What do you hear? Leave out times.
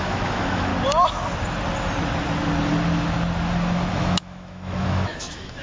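Road traffic: car engines running steadily as vehicles pass, with two short rising calls from a person's voice.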